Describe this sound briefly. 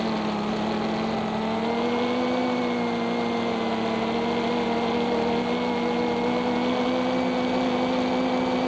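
Brushless motors and propellers of a scratch-built Whaka Battle-H style FPV quadcopter, heard from its on-board camera: a steady whine.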